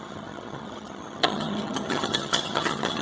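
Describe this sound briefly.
Simple domestic sewing machine stitching machine embroidery on fabric held in a hoop, filling a motif with close running stitches as padding for raised satin stitch.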